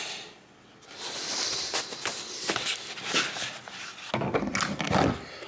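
Camera handling noise: rubbing and rustling against clothing with a run of clicks and knocks, and a heavy thump about five seconds in.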